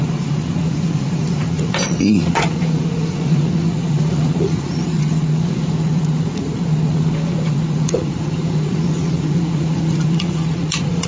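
Small metallic clicks and taps as parts are handled and fitted inside a Bosch inline diesel injection pump housing, the sharpest about two thirds of the way in. Under them runs a steady low machine hum.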